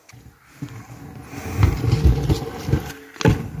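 Stunt scooter wheels rolling over a concrete path, a low rumble that swells and fades, then one sharp clack about three and a half seconds in as the scooter lands a drop.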